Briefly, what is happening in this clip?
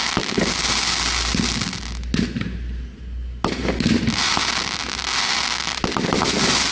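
A 25-shot 500 g consumer fireworks cake firing.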